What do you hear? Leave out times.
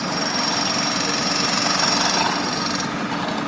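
Road works machinery running.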